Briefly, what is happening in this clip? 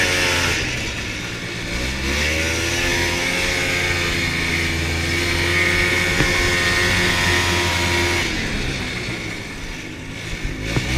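Two-stroke snowmobile engine under way, its pitch rising as the throttle opens and falling back again several times.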